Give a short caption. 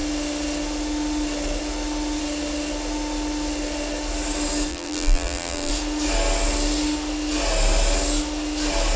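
A few sharp metal clicks from pliers working a small aluminium pin.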